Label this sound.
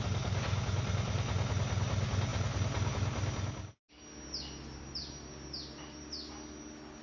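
vehicle engine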